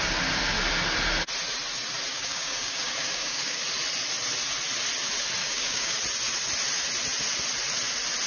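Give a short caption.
Loud, steady hiss of steam escaping from LNER J27 0-6-0 steam locomotive No. 65894 as it stands with steam blowing off.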